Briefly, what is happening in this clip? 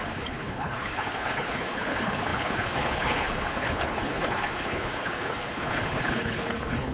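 A 4x4 driving off-road over rough ground.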